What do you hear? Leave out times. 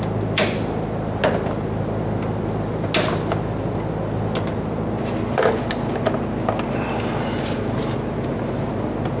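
Sharp, scattered clicks of a plastic trim tool prying at plastic push-pin retainers in a car's under-engine splash shield, over a steady low hum.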